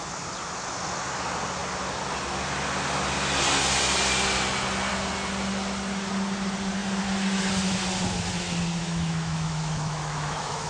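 Approaching CT273 steam locomotive, a C57 type, and its train running, the sound growing louder throughout. A steady low hum dips in pitch about eight and a half seconds in, with two brief hissy swells partway through.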